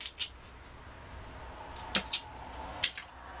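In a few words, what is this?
metal clicks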